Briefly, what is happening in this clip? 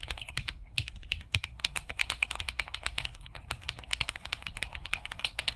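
Continuous typing on an Absolem split mechanical keyboard fitted with KTTeron switches (Gateron Milky Yellow housings with KTT long-pole stems) and PBT keycaps on 3D-printed PLA plates. It is a fast, dense run of keystroke clacks with a few brief pauses.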